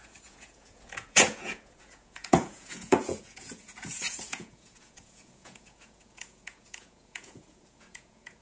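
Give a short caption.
Hard plastic clicks and knocks of a cordless power-tool battery pack being slid off its charger and handled on a tabletop. There are several sharp knocks.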